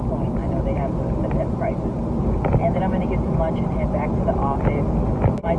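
Steady low road and engine rumble inside a moving car's cabin, with faint indistinct talk over it; the sound briefly cuts out near the end.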